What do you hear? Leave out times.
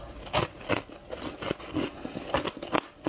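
Close-miked chewing and crunching of a crisp, crumbly fried pastry ball.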